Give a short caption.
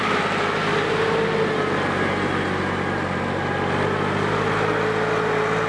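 Farm tractor's diesel engine running steadily under load as it drags a tined cultivator through a waterlogged paddy field, growing gradually louder as it approaches.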